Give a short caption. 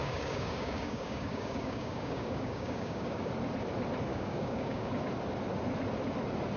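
Diesel-hauled passenger train passing close by, its coaches' wheels rumbling and clattering over the rails and a steel truss bridge.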